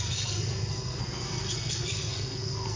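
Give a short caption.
Outdoor forest ambience.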